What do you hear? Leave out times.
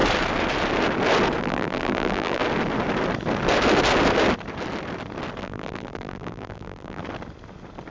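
Wind rushing over the microphone of a camera on a moving BMW GS adventure motorcycle, with the bike running underneath.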